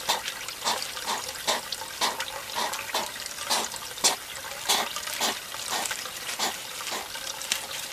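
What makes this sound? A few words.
hedgehog eating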